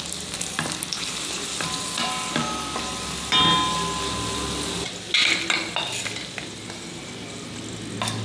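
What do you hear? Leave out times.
Cashews and raisins frying in ghee in a brass kadai, sizzling steadily.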